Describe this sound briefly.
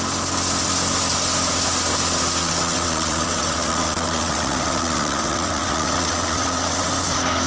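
Tractor-powered wheat thresher running steadily: a constant mechanical drone from the tractor's engine and the threshing machine as wheat is fed through.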